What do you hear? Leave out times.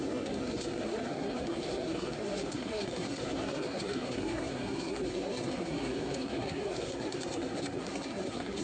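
Steady rumble of a model freight train's wheels and running gear, picked up by a camera riding on one of its wagons.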